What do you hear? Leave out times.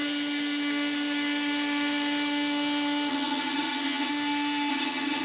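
DeWalt plunge router running at full speed and cutting ambrosia maple along a template: a loud, steady high whine whose pitch wavers slightly as the bit takes wood.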